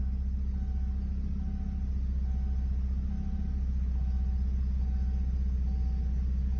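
Porsche 944's four-cylinder engine idling steadily, heard from inside the cabin: it is running again after a no-start caused by a failed fuel pump, now replaced. Over it a warning buzzer beeps evenly, about once every three-quarters of a second.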